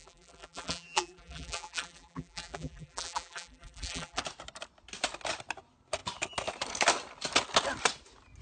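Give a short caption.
Plastic clicks and rattles from a Nerf blaster and its dart magazine being handled.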